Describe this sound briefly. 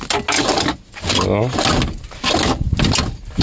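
Manual gear lever being worked back and forth by hand.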